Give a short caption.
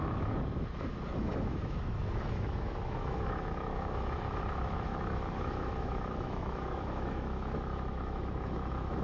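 Motorcycle engine running steadily while riding over a rough gravel and dirt road, with a dense low rumble underneath.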